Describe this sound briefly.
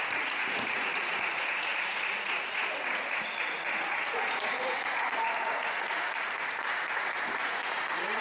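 Table tennis ball being struck by rubber bats and bouncing on the table in rallies, a run of short sharp clicks, over a hall's background of voices.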